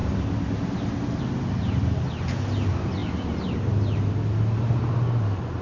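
A steady low engine hum, with a bird giving a run of about eight quick, falling whistled notes in the middle.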